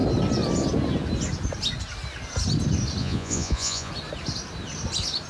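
A flock of small birds chirping: many short, high calls overlapping continuously over low background rumble.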